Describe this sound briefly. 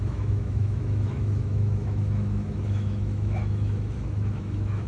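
Boxer dog whimpering in short bursts while jumping at a tetherball, over a steady low hum.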